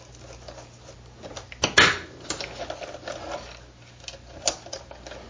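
Small clicks and taps of a hex driver and hard plastic RC crawler parts being handled while a shock is fastened to its mount, with one sharp, louder clack about one and a half seconds in. A faint steady low hum sits underneath.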